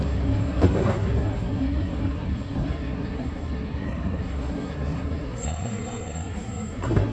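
Volvo rear-loader garbage truck's diesel engine running steadily at low revs, a low rumble, with a sharp knock about half a second in and another thump near the end.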